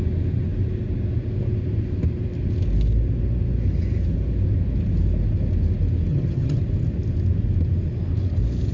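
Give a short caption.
Steady low rumble of a car driving through town streets, heard from inside the car: engine and tyre noise.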